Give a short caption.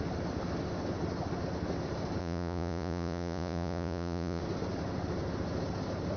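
Steady hum of a Southerly 95 yacht's inboard engine running at an even speed while motoring under power, with a low drone that stays constant throughout.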